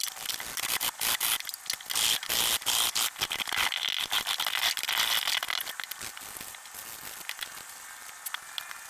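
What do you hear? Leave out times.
Light metallic clicks and rattles as a drill press pulley bearing assembly is handled and turned.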